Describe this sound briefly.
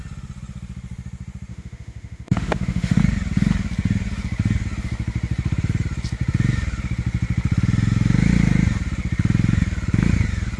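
Bajaj Dominar 400 motorcycle's single-cylinder engine revving in low gear on a slippery, muddy track, the throttle opening and closing repeatedly in uneven bursts.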